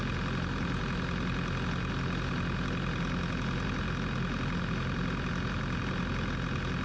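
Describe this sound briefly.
Bobcat S570 skid steer's diesel engine idling steadily, heard up close from beside the engine bay.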